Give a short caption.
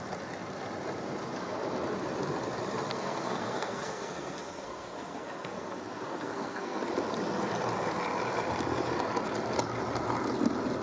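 Model railway trains running along the track: the electric motors hum steadily and the wheels rattle and click over the rails as locomotives and wagons pass.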